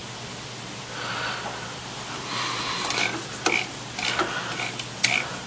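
Light, sharp clicks, about two a second, from the mill spindle and keyless chuck being turned by hand during a runout check with a dial test indicator, starting about halfway through. They follow two soft hisses.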